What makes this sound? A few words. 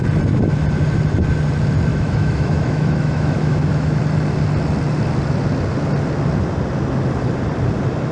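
boat engine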